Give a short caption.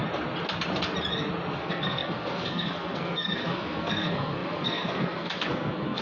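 Electric hoist motors of a suspended construction gondola running steadily as the platform is raised on its wire ropes, with a low hum.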